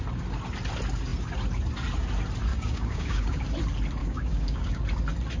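Shallow water sloshing and splashing as several dogs wade around in a portable pool.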